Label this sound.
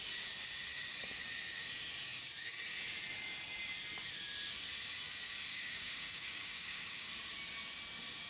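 servo motor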